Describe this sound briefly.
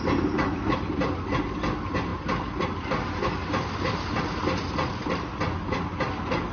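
K-cup variety pack packing machine running.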